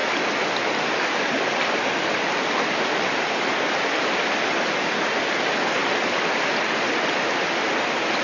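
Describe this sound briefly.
A shallow, stony river rushing over rocks.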